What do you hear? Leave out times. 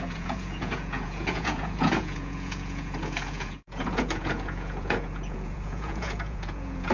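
JCB 3DX backhoe loader's Kirloskar diesel engine running steadily.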